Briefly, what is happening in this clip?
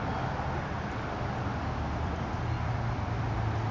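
Steady rushing of a creek running at high water, with a low hum beneath.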